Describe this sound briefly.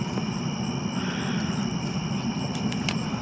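Crickets trilling steadily in an evening insect chorus, over a low steady rumble.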